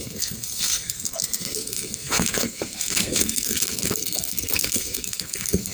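Wood fire crackling: burning twigs and sticks give off irregular sharp pops and snaps over a faint hiss.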